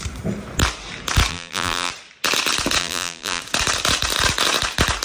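Firecrackers bursting: a few sharp bangs, then a fast, irregular run of many loud cracks.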